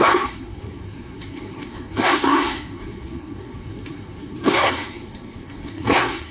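Air impact wrench fired in four short bursts, each a hiss with a falling whine as it spins down, as it loosens the bolts on the rear housing of a GM 4L65E automatic transmission.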